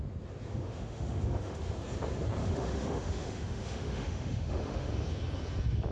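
Airbus A321 airliner passing low overhead on approach with its landing gear down: a steady jet engine rumble.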